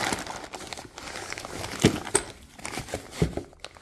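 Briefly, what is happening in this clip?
Plastic parts bags and packing paper crinkling as they are handled in a cardboard box of parts.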